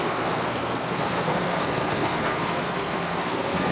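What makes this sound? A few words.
water wash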